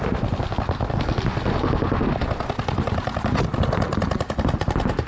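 Paintball markers firing rapid streams of shots, a fast run of sharp pops that goes on with hardly a break.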